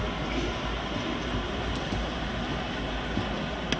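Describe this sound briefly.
Steady hiss and low hum of an old camcorder recording, broken by scattered sharp snaps as karate students move through their form, with a few faint voices now and then.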